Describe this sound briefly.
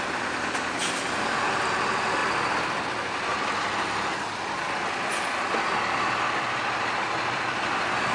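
A large coach bus's engine running as the bus moves slowly past at close range.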